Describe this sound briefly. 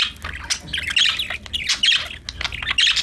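Several pet budgerigars (parakeets) chirping and chattering to each other, a near-continuous stream of short, high calls.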